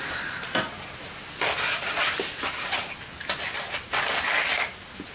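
Cardboard matchboxes handled on a wooden table: a few light knocks and short rustles.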